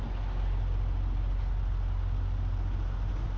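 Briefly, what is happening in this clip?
Diesel semi-truck engine idling with a steady deep drone.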